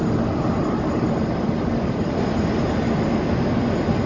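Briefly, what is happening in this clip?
Izmir Metro train running beside the platform: a steady rumble of wheels on rail, with a few faint high steady tones above it.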